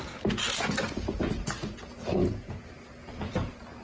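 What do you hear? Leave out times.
Handling noise as the camera is picked up and turned: scattered light knocks, bumps and rustles.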